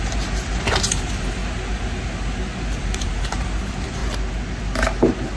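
Tarot cards being handled: a few soft clicks and rustles of card stock, the loudest about five seconds in, over a steady low background noise.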